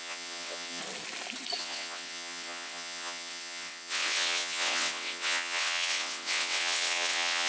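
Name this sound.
plastic wrapper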